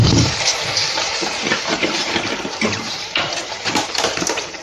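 Vinegar being poured over salt-heaped snails in a steel pot: a quiet trickling hiss, a little stronger in the first second or so, then scattered faint clicks.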